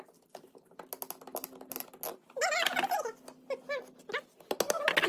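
Small hammer tapping small nails into the thin wooden parts of a toy bullock cart: a run of quick, light taps, with a few harder knocks near the end.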